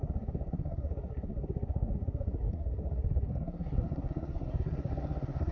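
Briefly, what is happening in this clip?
Pit bike's single-cylinder four-stroke engine running under way, its revs wavering and climbing.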